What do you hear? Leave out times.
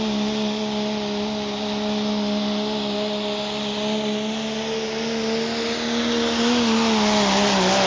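Turbocharged diesel pickup engine at full throttle pulling a sled, holding a steady high pitch.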